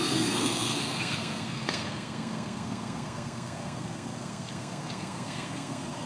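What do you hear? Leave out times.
Traxxas Stampede VXL radio-controlled trucks' brushless electric motors whining, the pitch gliding up and down as they speed around.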